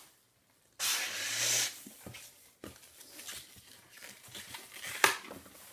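A second-long rush of air as a 260 twisting balloon is inflated, about a second in. It is followed by rubbery squeaks and rubbing as the inflated balloon is handled and stretched, with one sharp squeak a little after five seconds.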